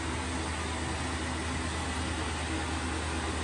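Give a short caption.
Blower fan of an Airblown inflatable running: a steady low hum under a constant rush of air.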